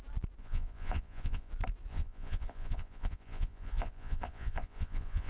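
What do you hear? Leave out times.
Rapid, irregular thumps and clicks from a chest-mounted GoPro jolting with each stride of a jogging runner, with a low pounding underneath that the wearer puts down to his heartbeat.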